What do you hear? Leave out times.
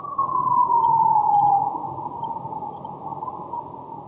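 A distant siren wailing.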